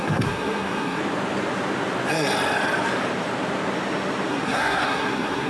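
A man breathing out hard with effort while lifting 20-pound dumbbells: two breaths about two and a half seconds apart, the first with a slight grunt. A sharp knock comes about half a second in.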